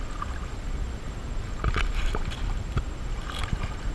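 Low rumble of handling noise on a GoPro's waterproof housing held at the water's surface, with a few soft clicks and knocks, the clearest about two seconds in.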